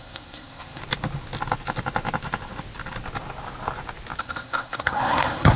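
Light clicks and rattles of small screws and the plastic and metal carry handle being handled as it comes off a Sony TC-40 cassette recorder. A few louder knocks near the end as the recorder body is set down on the table.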